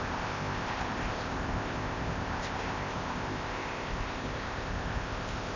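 City street traffic: a steady noise of passing cars, with one short click about a third of half a second in.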